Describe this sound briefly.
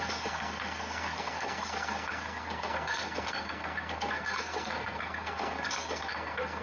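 Nordmeyer GTB-2000 cable percussive drilling rig at work: a steady engine hum under continual metallic clinking and rattling from the rig's drilling gear.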